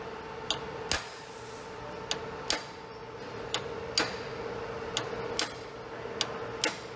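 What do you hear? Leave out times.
Hammer tapping a pin punch to drive a brass shear pin, smooth end first, into the hole through a metal lathe's lead screw and drive hub.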